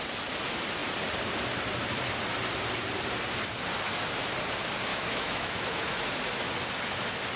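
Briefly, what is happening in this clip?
Heavy rain pouring onto a road, a loud steady hiss that changes abruptly several times.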